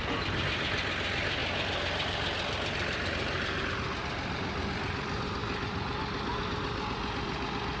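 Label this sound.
tractor engine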